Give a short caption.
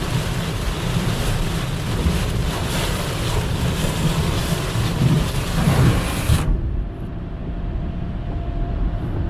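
Heavy rain hissing on the car's windscreen and body, with tyres on a flooded road and road rumble, heard from inside the moving car.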